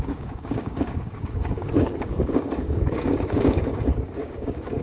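A vehicle driving over a rough gravel road, its rumble mixed with wind buffeting the microphone in uneven gusts.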